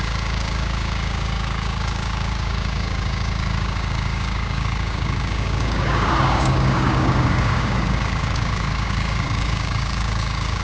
白坑村, Huxi Township - Agricultural machines
Next to farmland, Small village, Agricultural machines
Zoom H2n MS+XY